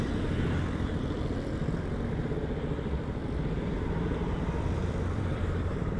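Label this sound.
motorcycle engine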